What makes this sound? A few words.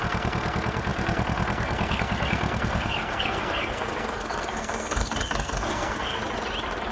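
tractor engine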